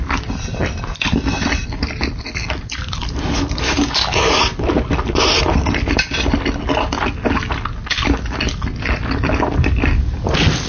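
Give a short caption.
Close-miked eating sounds: wooden chopsticks clicking and scraping on a plastic lunchbox tray, and crisp crunching and chewing of lunchbox food such as fried cutlet and seasoned laver with rice.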